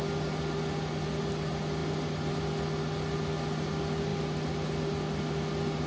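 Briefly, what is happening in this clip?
Steady machine hum with an even fan-like hiss from the ultrasonic welding equipment standing idle, no welding taking place.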